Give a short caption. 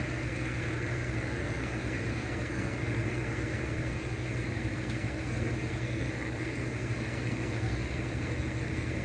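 Steady low engine hum of a vehicle idling.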